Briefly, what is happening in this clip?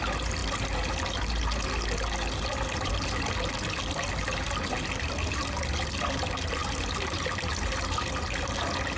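Thin stream of water from a stone fountain's spout trickling steadily into a shallow stone basin.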